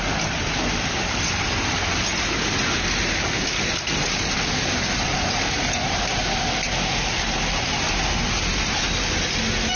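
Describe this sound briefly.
Heavy lorry diesel engines running as a line of trucks crawls past, the rumble getting louder as they draw near.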